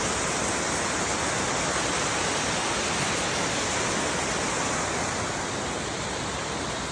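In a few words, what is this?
creek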